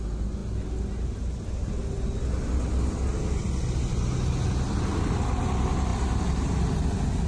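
Intercity bus's diesel engine running as the coach pulls past at close range, loudest as it goes by about halfway through, then drawing away.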